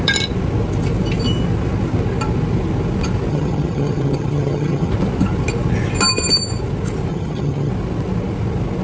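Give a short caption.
Steady low rumble of shop fans.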